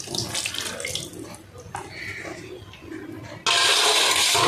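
Water poured from a bowl into a wok of fish and spice mix: a fading trickle and splash at first, then a louder rush of pouring water that starts suddenly about three seconds in and lasts over a second.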